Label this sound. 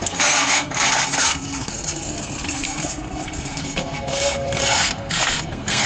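metal scraping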